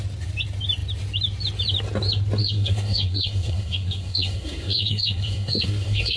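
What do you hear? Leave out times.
Two-week-old chicks (cream crested legbar, buff orpington, black sexlink and silkie) peeping in a brooder: quick, high, falling peeps in runs, over a steady low hum.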